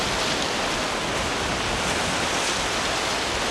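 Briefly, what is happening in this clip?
Steady rush of wind buffeting the microphone over choppy waves and surf.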